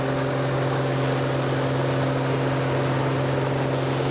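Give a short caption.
Light propeller plane's piston engine at takeoff power, heard from inside the cabin during the takeoff roll: a loud, steady drone with a strong low propeller hum.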